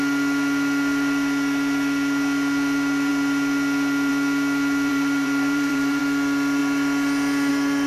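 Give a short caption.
A steady electrical hum on one low pitch with fainter higher tones above it, unchanging throughout.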